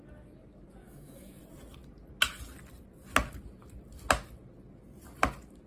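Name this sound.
spoon on pot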